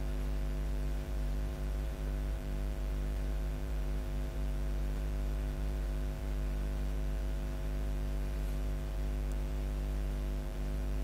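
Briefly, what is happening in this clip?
Steady low electrical hum with even hiss, unchanging throughout, with no other events.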